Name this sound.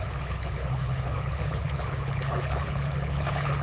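stream water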